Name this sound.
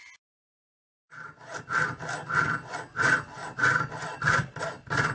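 jeweller's saw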